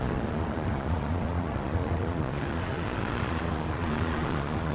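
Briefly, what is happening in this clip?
Street traffic noise: a steady wash of passing cars.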